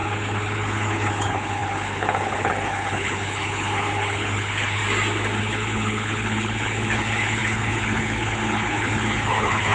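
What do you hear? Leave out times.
Small excavator's diesel engine running steadily while the operator works the boom and arm.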